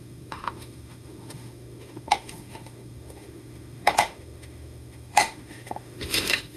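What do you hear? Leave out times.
A few sharp, light clicks as a thin aluminium base plate is fitted against the wooden body of a homemade mouse.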